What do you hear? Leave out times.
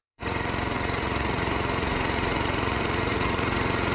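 Small boat engine running steadily under way at constant speed, in several joined clips.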